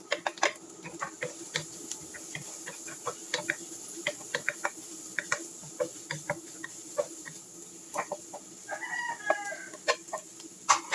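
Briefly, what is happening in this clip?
Wooden spatula tapping and scraping against a nonstick wok during stir-frying: a string of light, irregular clicks over a steady low hum.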